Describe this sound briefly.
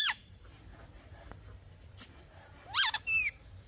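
Rose-ringed parakeets (Indian ringnecks) calling: short, high calls that bend sharply up and down in pitch, in clusters of two or three.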